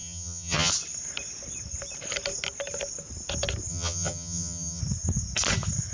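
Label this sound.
air rifle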